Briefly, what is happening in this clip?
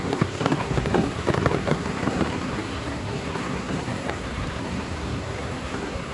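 Steady rain falling: a dense, even hiss with many close, sharp drop hits.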